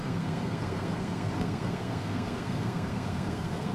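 Case IH Magnum tractor's engine running steadily, heard from inside the cab, while its hydraulics fold up the wings of an anhydrous toolbar.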